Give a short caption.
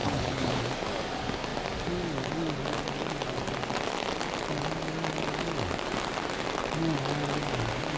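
Heavy rain falling steadily, with many single drops striking close by as sharp ticks.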